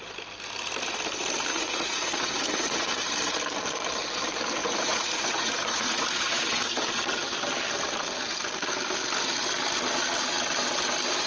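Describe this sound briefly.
Magic Train model diesel locomotive running along its track: the steady whirr of its small electric motor and gear drive.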